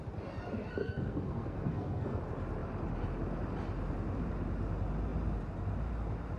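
Steady rushing of shallow floodwater running over a paved lane, with a low wind rumble on the microphone.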